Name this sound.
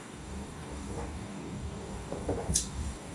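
beer glass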